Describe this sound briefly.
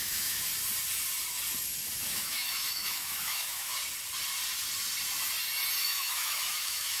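Covered hopper cars of a long unit grain train rolling steadily past close by: a continuous hiss of steel wheels on the rails over a low rumble.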